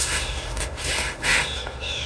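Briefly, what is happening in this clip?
Paper pages of a paperback coloring book being handled and turned, with soft rustling and rubbing in several short bursts.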